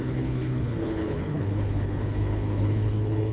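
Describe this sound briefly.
Four-wheel ATV buggy engine running steadily as the buggy is ridden.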